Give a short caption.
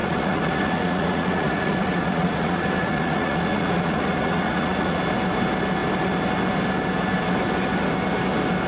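Cabin noise of a Eurocopter EC120 Colibri helicopter in flight: its Turbomeca Arrius turboshaft and rotors make a steady drone with several high, steady whining tones.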